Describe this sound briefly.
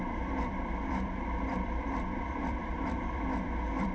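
Turbo diesel engine of an IH 1066 pulling tractor near full power.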